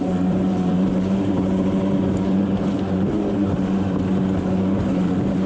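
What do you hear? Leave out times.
Yamaha WaveRunner jet ski's engine running at a steady speed, with the hiss of water under the hull.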